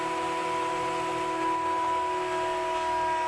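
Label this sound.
power tool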